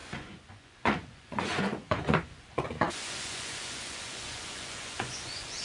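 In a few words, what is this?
wooden door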